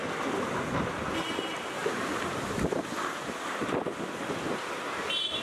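Storm wind gusting across the phone's microphone, a steady rushing roar broken by a few low buffeting thumps.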